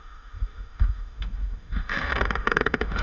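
Wind buffeting on an action camera's microphone, with rubbing and clicking handling noise from about one and a half seconds in as the camera is moved.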